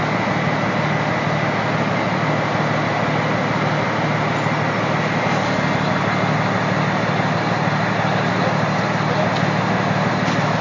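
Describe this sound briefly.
A crane's diesel engine running steadily as it lifts a heavy load on its hook.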